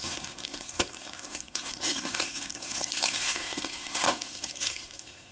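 Clear plastic shrink-wrap being torn and peeled off a Blu-ray case: continuous crinkling with a few sharp snaps, the loudest about three-quarters of the way through, dying away near the end.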